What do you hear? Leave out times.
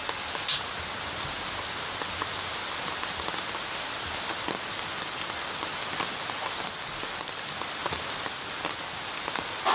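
Onions and potatoes frying in oil in a metal wok, a steady sizzle.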